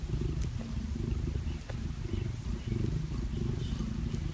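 Domestic cat purring: a low, continuous rumble that swells and eases in phases of about a second, with a few faint clicks.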